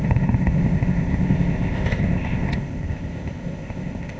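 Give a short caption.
Sport-fishing boat's engines running with water rushing around the hull, a steady low rumble.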